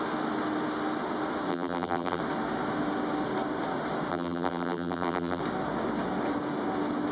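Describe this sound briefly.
Scharf diesel-electric overhead monorail locomotive running steadily as it travels along its rail, a dense engine and running noise with faint steady tones in it.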